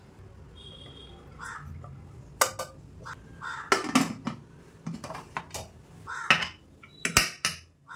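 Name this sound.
crow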